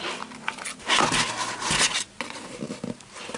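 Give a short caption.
Cardboard box and foam packing rustling and crinkling, with scattered clicks and knocks, as hands lift a model engine out of the box.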